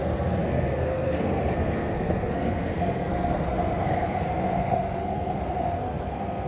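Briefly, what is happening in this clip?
Running sound inside a Y500 series commuter train car: steady wheel-and-rail rumble with the whine of the Hitachi IGBT inverter and traction motors rising slowly in pitch, a sign of the train gathering speed.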